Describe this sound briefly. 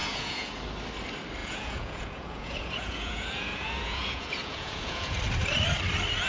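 Brushless electric motor and drivetrain of an MCD XR5 radio-controlled car (SSS 230KV motor, 20S) whining, its pitch gliding up and down as the car accelerates and slows.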